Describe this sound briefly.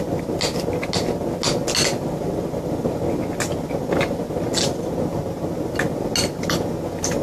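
Spoon clicking and scraping against a bowl as food is scooped out.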